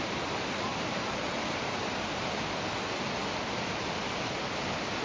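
Kivach waterfall on the Suna River: white water pouring over rock ledges makes a steady, even rushing hiss with no breaks.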